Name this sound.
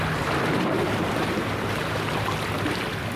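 ship engine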